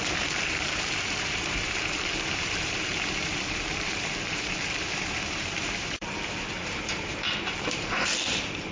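Pot of water at a rolling boil, bubbling steadily. Near the end, dry spaghetti is pushed into the pot, with a short cluster of clicks and rustles from the stiff strands.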